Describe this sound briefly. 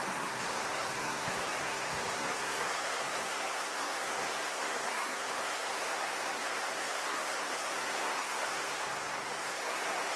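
Steady rush of flowing water, an even, unbroken noise without the rise and fall of waves.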